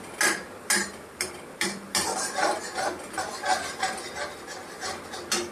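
Metal spatula stirring and scraping a frying onion-and-spice masala around a metal kadhai, with a series of sharp clinks as it strikes the side of the pan. The stirring stops about five and a half seconds in.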